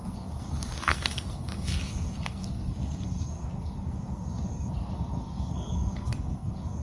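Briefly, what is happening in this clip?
Outdoor garden ambience.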